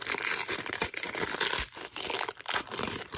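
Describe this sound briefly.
The paper wrapper of a 1990 NBA Hoops trading card pack is torn and peeled open by hand, crinkling and crackling with many sharp little cracks.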